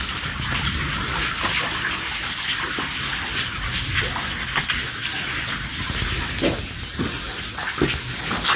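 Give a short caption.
Scattered footsteps crunching on leaf litter and rock over a soft, steady hiss.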